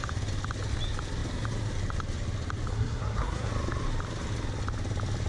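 Motorcycle engine running steadily at low speed on a rough dirt track, heard from the rider's seat with a low rumble, and a run of light ticks over it.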